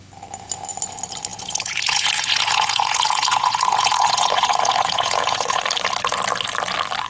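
A stream of dark brown drink poured into a ceramic mug, starting faint and splashing louder from about one and a half seconds in, then stopping just before the end.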